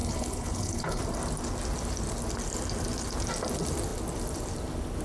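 Butter and olive oil sizzling and bubbling in a skillet on high heat as the water in the melting butter boils off. A light knock sounds about half a second in.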